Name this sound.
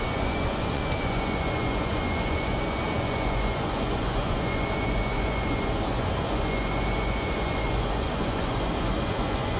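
airliner cockpit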